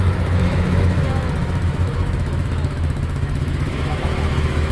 Zhuifen St., Dadu Dist. - Traffic sound
Traffic sound, A small square outside the station
Dadu District, Taichung City, Taiwan